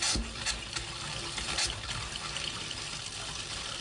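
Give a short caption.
Kitchen faucet running a steady stream of water straight into a sink drain. The water is pressurized by a 12-volt Seaflo pump and accumulator tank.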